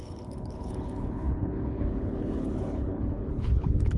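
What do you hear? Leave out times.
Wind rumbling on the microphone over choppy lake water slapping a boat hull, with a faint steady hum underneath.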